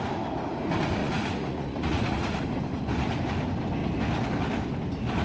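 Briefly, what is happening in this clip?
Freight cars rolling past, their steel wheels banging over the joints of a jointed railroad diamond crossing in a steady, repeating clickety-clack over the rumble of the moving train.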